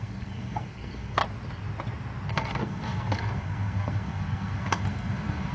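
Spin-on oil filter being unscrewed by hand from a BMW M20 inline-six and worked free. It gives a scattering of short clicks and scrapes as it turns against its mount, over a steady low hum.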